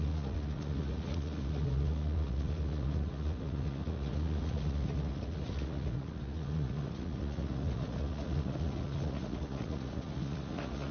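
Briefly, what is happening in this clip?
Zero-turn riding mower engine running steadily at mowing speed, a loud, even drone.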